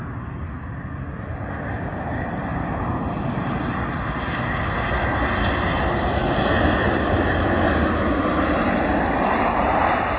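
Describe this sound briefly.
Jet engines of a Ryanair Boeing 737 airliner on final approach, passing low overhead to land.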